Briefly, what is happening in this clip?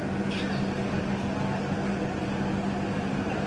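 Steady mechanical hum with one strong, unchanging low tone under a faint wash of noise, heard from inside a closed room.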